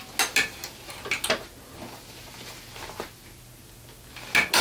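Light clicks and knocks as an 8x9 Mighty Hoop with its metal bracket is handled and fitted to a multi-needle embroidery machine. About half a second before the end come two sharp, loud clicks in quick succession as the hoop's bracket is latched onto the machine's hoop arms.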